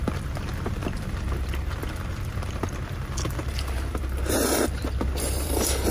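Ramen noodles slurped in several short, loud, noisy bursts from about four and a half seconds in, over a low steady hum and scattered faint ticks.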